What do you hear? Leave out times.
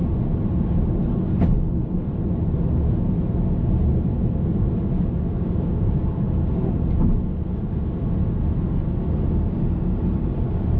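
Hyundai Veloster Turbo driving, a steady low rumble of road and engine noise.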